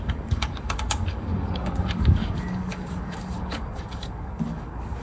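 Light, irregular clicks and taps of hands handling a plastic coolant expansion tank and its fittings as it is fitted, with a soft knock a little before halfway.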